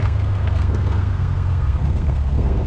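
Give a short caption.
Side-by-side UTV engine running steadily, a low drone with a few faint clicks and knocks over it.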